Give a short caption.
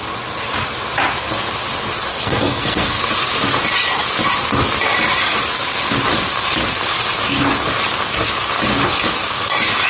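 Chopped onion, peppers and carrot sizzling as they fry in a stainless steel pot, stirred with a metal spoon that scrapes and clicks against the pot's sides and bottom.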